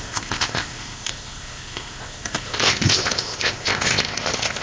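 Walkers crisp packet crinkling as it is handled and a hand rummages in it. There are a few scattered crackles at first, then a denser run of crinkling from about three seconds in.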